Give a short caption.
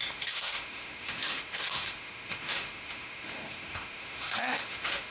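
Wooden toy trains and track pieces clacking and knocking together as they are handled and bumped.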